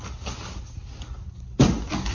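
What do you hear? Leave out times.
A cardboard shipping box being opened by hand and its foam wrapping sheet pulled back.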